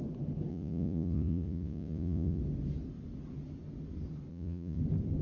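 Thunder from an approaching thunderstorm rolling in one long, uneven rumble that swells and eases.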